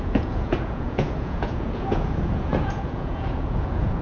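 Footsteps climbing a flight of stairs, about two steps a second, over a steady low rumble.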